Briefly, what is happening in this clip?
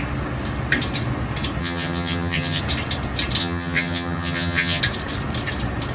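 Wafer-wrapped prawn rolls deep-frying in a wok of hot oil.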